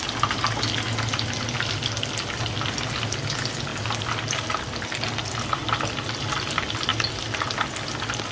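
Breadcrumb-coated chicken cutlets shallow-frying in hot oil in a pan: steady sizzling with a constant crackle of small pops, and one louder pop near the end.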